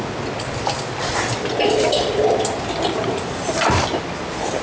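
Scattered light clicks and clunks of a car transmission being handled on a transmission jack, with a burst of clatter about two seconds in and one loud knock near four seconds in.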